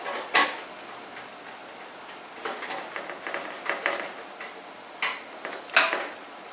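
Small irregular clicks and taps of hardware being fastened by hand inside a computer case, a screw being driven in. The loudest clicks come about half a second in and about six seconds in.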